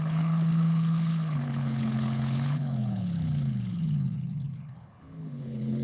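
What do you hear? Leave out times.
Mud-bog mega truck's engine revving hard, its pitch rising and falling over and over as it churns through mud.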